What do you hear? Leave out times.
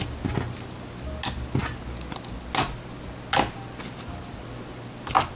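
Hands squishing, stretching and poking a thin, slightly tacky clear slime.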